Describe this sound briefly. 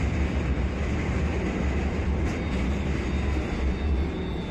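Tram rolling along its rails, heard from inside the passenger car: a steady rumble of wheels and running gear with scattered clicks and rattles.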